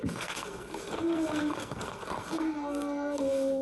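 Light crinkling of a foil coffee bag and a few small clicks as a teaspoon scoops ground coffee out of it. A voice then holds a sung note, a short one near the middle and a longer one in the second half that falls slightly in pitch at the end.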